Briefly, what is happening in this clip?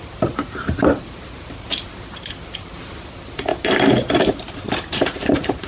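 Wooden jig parts being handled on a workbench.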